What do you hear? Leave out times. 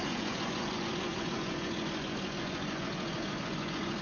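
Diesel engine of heavy machinery running steadily at idle.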